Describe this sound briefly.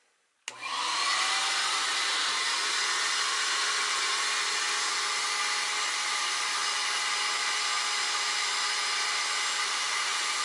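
A small Shop-Vac Micro vacuum is switched on.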